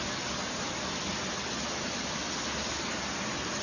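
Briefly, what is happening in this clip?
Automatic carpet washing machine running: a steady, even mechanical noise that holds its level throughout.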